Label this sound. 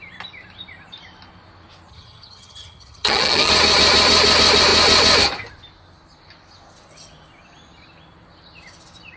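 outboard motor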